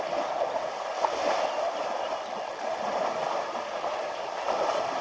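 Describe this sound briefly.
African elephant wading through a shallow river, its legs splashing and sloshing the water.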